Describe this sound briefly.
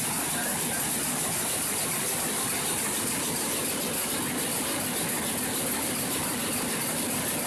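KBA four-colour sheetfed offset printing press running in production: a loud, steady mechanical din with a continuous high hiss.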